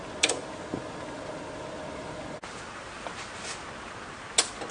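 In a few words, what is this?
equipment switches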